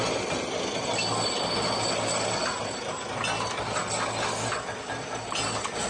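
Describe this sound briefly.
Piling rig's motor-driven winch running in spells, a low steady hum that stops and starts several times.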